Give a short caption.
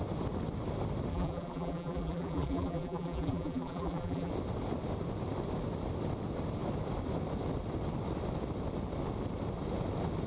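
A car at high speed on a race track: a steady rush of wind and road noise over the body and microphone, with the engine's low drone underneath.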